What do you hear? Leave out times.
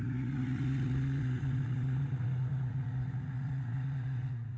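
Off-road 4x4 engine working under load through deep slush and mud.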